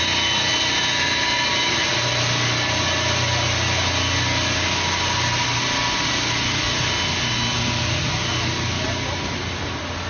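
Steady drone of wastewater treatment plant machinery: a low hum with a high whine above it, growing fainter near the end.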